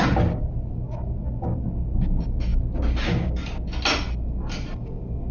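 Kitchen knife cutting potatoes over a steel pot: a run of short clicks, knocks and brief scrapes, with one sharp click about four seconds in.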